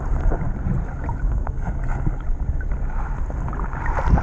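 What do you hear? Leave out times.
Dull underwater rumble with scattered clicks, heard through a submerged camera in shallow water.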